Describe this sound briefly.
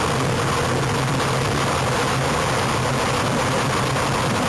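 Gravity race cart rolling fast down an asphalt road, its wheels on the road surface making a loud, steady rumble.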